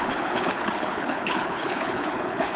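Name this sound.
streetcar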